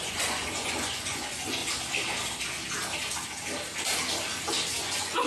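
Steady rushing noise like water running, then a person's loud voice breaking in about a second before the end.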